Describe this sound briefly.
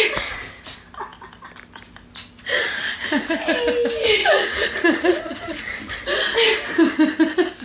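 Laughter in short, excited bursts.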